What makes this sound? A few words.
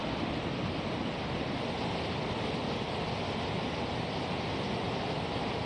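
river rapids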